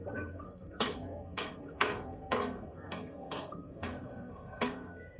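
Metal spoon clinking and scraping against a metal kadai, about two sharp strokes a second, as whole cloves are stirred while dry-roasting.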